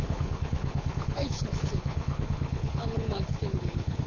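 Motorcycle engine running steadily while riding, heard as a fast, even low pulsing.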